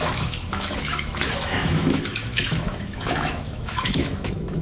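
Water sloshing and splashing irregularly in a plastic bucket as a motorcycle helmet's foam liner pads are swished and squeezed by hand, rinsing the soap out of them.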